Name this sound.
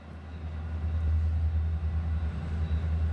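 diesel locomotive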